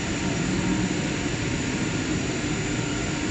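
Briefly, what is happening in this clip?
Large HDPE pipe extrusion line running.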